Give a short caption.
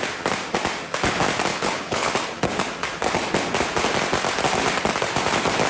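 Dense, continuous crackling and popping of many firecrackers and fireworks going off at once, the bangs packed so close there is barely a gap.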